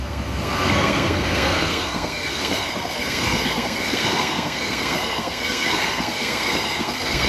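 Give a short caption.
Class 66 diesel locomotive passing close by.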